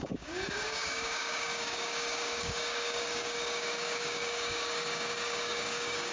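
Wet/dry shop vacuum switched on and running, its motor spinning up to a steady whine in the first second, sucking packed debris out of a mower deck through the hose, with a few knocks of the nozzle and debris.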